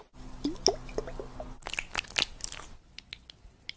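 Close-up ASMR sounds of a plastic baby-oil bottle being handled and oil being worked between the hands and over the skin: a dense run of crackly, squishy clicks that thins out and turns quieter in the last second.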